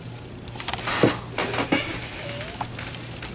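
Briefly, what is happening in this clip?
Close handling sounds of knitted yarn fabric and a sewing needle being worked as a seam is stitched.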